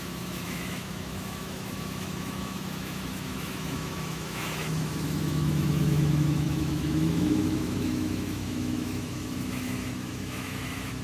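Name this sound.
pressure washer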